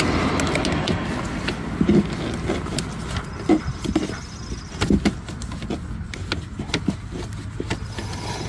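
Scattered clicks and a few short, light knocks of hands and tools working a 2015 Hyundai Sonata's dashboard trim panel loose while its fasteners are undone.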